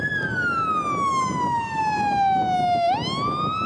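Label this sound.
siren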